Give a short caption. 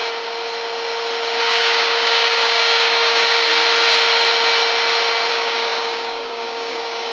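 Canister vacuum cleaner running: a steady motor whine over rushing air, swelling and easing slightly as the nozzle is worked over sofa upholstery.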